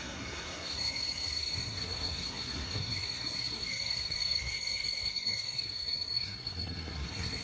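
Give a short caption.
Passenger train of heritage carriages rolling past on steel rails.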